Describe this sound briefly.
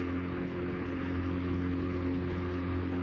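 Motorboat engine running at a steady cruising speed, one even drone with no change in pitch.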